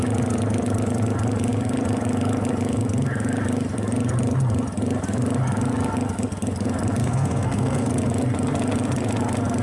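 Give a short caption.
Yamaha Jupiter MX single-cylinder four-stroke engine, bored up to 321 cc for drag racing, running steadily on a standing bike, its pitch wavering slightly now and then.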